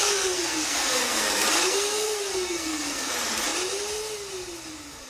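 Vitamix 5200 blender pulsed on a thick, dry load of nuts and dried figs. Three times, about two seconds apart, the motor whines up fast and winds back down more slowly as it chops the mix.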